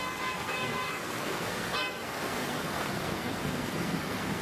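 Muddy floodwater rushing through a city street, a steady loud rush. A car horn sounds for about the first second, then briefly again about two seconds in.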